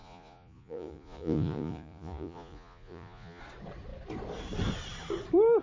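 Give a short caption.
Knocks and rustles of a fish being handled and unhooked on a boat deck, with bursts of hiss.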